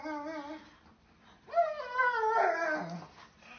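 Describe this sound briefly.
A dog howling and whining in an excited greeting of its owner arriving home: two long wavering cries.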